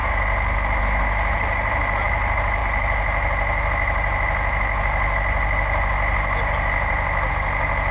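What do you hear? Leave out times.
Light aircraft's piston engine and propeller droning steadily in the cabin.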